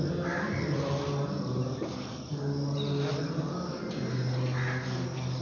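A low pitched drone held in long notes of a second or two each, over a faint steady insect chirring.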